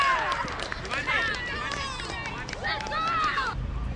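Young players' high-pitched shouts and calls ring out across the field, loudest at the start, then in scattered short bursts. Near the end a steady low rumble comes in.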